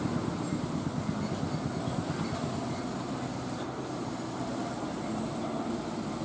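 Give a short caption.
Hino tractor-trailer's diesel engine running heavily on a steep downhill hairpin, with a thin high whistle over it that slowly rises in pitch. This is the truck's strange-sounding noise on the descent.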